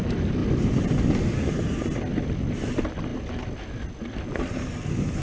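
Wind buffeting the microphone and mountain bike tyres rumbling over a dirt singletrack at speed, with a few faint clicks from the bike.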